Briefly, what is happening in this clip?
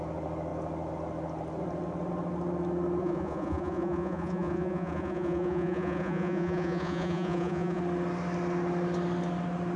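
Steady low engine drone with a constant hum that wavers and drops out in places.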